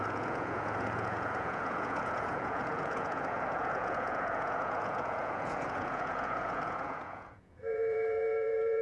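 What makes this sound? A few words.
steam locomotive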